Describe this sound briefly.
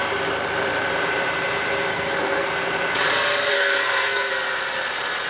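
John Deere tractor's diesel engine running while the hydraulic pump spins the Lane Shark front-mount brush cutter's blade. There is a steady whine over the engine's fast low pulsing.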